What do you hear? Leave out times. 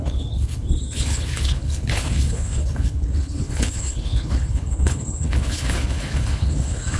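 Yardlong bean vines and leaves rustling as pods are picked by hand, with scattered small snaps and clicks, over a low steady rumble. Short high chirps come and go throughout.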